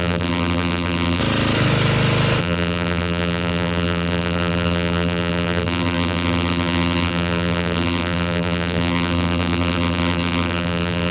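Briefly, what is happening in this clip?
Pressure washer running steadily while it feeds an MTM foam cannon that sprays soap foam.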